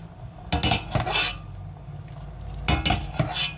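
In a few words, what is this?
ladle and pot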